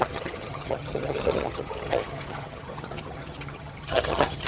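Water trickling and lapping, with scattered small clicks.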